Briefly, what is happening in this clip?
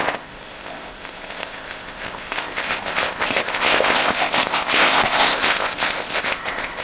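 Footsteps crunching in packed snow, in several stretches of walking with quieter pauses between them.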